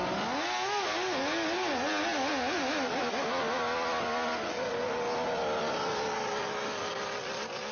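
Jet ski engine running hard: its pitch jumps up at the start and swings up and down several times, then holds a steady high note over a loud rushing noise, fading near the end.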